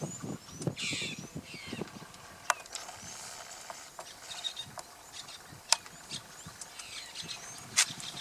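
Birds chirping and calling in dry bush, a quick run of chirps about half a second in, with a few sharp clicks scattered through.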